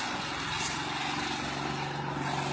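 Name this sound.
truck engine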